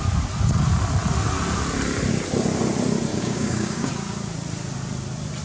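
A motor vehicle's engine running close by, loudest in the first half and fading toward the end.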